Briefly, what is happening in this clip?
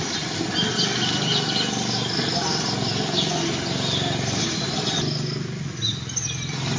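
Small birds chirping outdoors.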